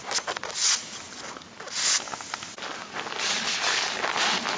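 Synmat inflatable sleeping mat being handled, its nylon shell rustling in two short swishes, then a tissue rubbing back and forth over the fabric in the second half to dry the spot around a puncture before patching.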